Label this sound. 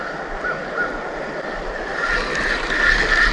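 stream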